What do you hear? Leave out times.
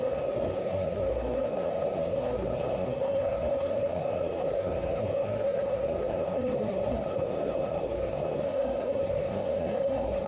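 Steady machine hum with a constant mid-pitched whine and a fainter higher tone, from a wafer prober and the surrounding cleanroom equipment running while a wafer is being probed.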